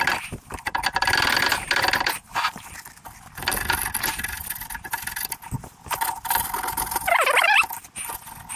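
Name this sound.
gasket scraping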